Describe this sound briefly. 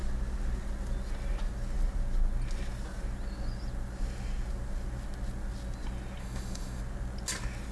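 Steady low mechanical hum.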